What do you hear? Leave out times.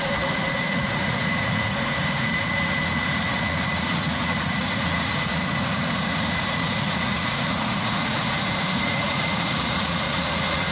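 F/A-18F Super Hornet's twin General Electric F414 turbofan engines running at taxi power: a steady jet whine with thin high tones over a constant rush.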